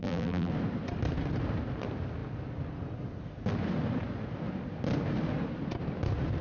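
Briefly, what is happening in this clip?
Daytime fireworks display.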